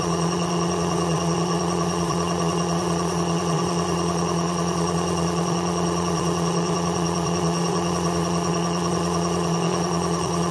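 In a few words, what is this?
washing machine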